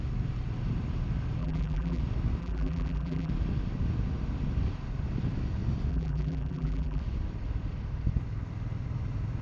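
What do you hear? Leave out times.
2018 Triumph Bonneville T120's 1200 cc parallel-twin engine running at a steady cruise, with wind rushing past.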